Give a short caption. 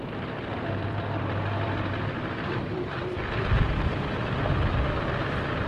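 Scania V8 trucks driving slowly toward the listener over gravel, their diesel engines rumbling steadily and growing louder as they approach.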